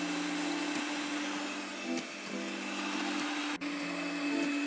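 Electric hand mixer running at a steady speed, its beaters whipping sponge-cake batter, with a constant motor hum under the whirr. There is a very brief dropout about four seconds in.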